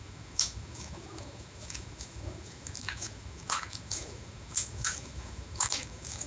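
Blue slime being squeezed and kneaded in the hands, giving irregular wet pops and crackles as air pockets burst, the loudest about three and a half seconds in.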